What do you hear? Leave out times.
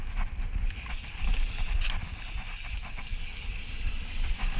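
Ibis Ripley full-suspension mountain bike descending a dirt trail at speed: a steady rush of wind on the microphone over the rumble and rattle of tyres and frame on the bumps, with occasional sharp knocks.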